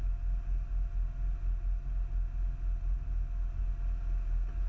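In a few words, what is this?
vehicle engine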